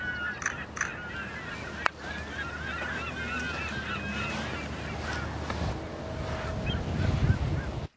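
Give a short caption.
A flock of birds calling over and over in short, wavy calls.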